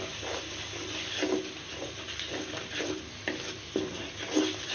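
Wooden spatula scraping and stirring a thick onion-and-spice masala in a karahi, about two strokes a second, over a soft sizzle of hot oil. The masala is being fried down (kosha) with salt just added.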